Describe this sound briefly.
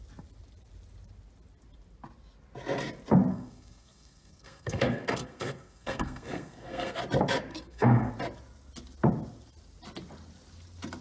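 Flat wooden paddle punching down the fermenting head of kaffir lime and sultana wine must in a plastic bucket during first fermentation: irregular wet sloshing and splashing of the pulpy liquid.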